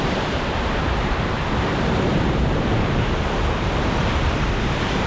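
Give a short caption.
Pacific surf breaking and washing into a rocky cove: a continuous roar of churning water that swells louder now and then as bigger waves break.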